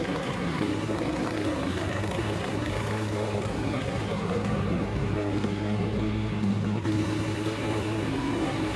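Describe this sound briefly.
Wright ZK stand-on commercial mower running with its blades engaged, cutting through tall, thick grass: a steady engine and blade drone.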